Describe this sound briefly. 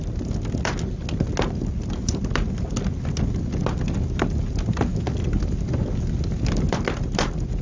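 Wood fire crackling in a fireplace: a steady low rumble of burning logs with irregular sharp pops and snaps.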